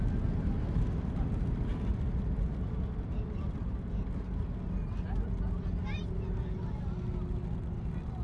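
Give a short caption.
Boeing 737-800 on its landing rollout, heard from the cabin over the wing: the loud jet and airflow noise eases off as the aircraft slows, and an engine tone falls steadily in pitch as the CFM56 engines wind down.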